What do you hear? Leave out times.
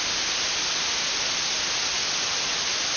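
Steady white-noise hiss, even and unbroken.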